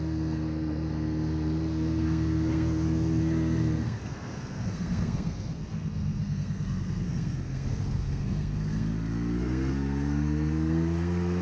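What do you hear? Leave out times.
Yamaha Bravo snowmobile's single-cylinder two-stroke engine under way.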